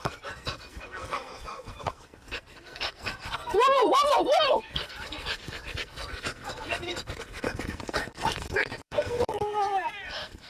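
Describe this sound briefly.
Shouting voices on a football pitch.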